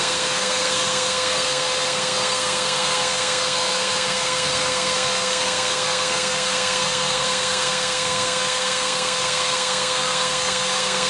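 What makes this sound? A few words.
shop vacuum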